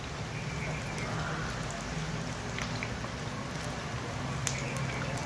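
Besan pakoras shallow-frying in hot ghee on a flat tawa: a steady sizzle with scattered sharp crackling pops, over a low steady hum.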